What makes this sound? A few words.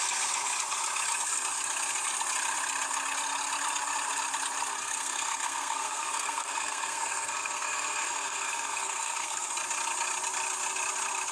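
tractor engine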